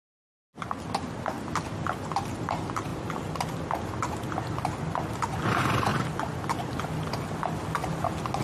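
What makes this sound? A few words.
horse hooves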